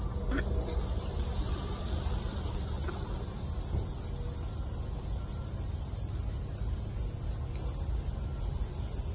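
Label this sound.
cricket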